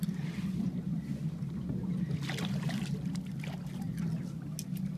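Outboard motor idling with a steady low hum, with a few brief ticks about two and a half and four and a half seconds in.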